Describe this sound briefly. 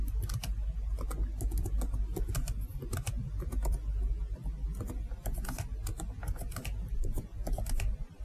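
Typing on a computer keyboard.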